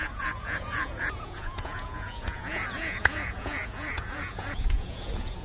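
Waterfowl, geese or ducks, calling in two quick runs of short repeated calls, the first at the start and the second around the middle. A few sharp clicks cut through, the loudest about three seconds in.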